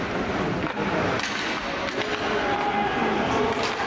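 Ice hockey play: several sharp stick-and-puck clacks and skate scrapes over steady arena crowd noise with scattered shouts.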